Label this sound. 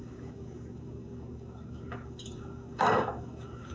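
glass bottle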